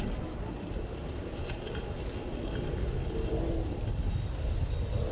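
Steady low rumble of wind buffeting the microphone, mixed with street traffic noise, as heard from a bicycle moving through city traffic. A few faint clicks come about two seconds in.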